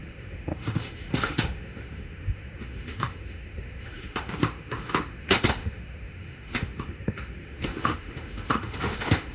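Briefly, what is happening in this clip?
Cardboard puzzle pieces being handled, shuffled and dropped in a cardboard box: many small irregular taps and rustles.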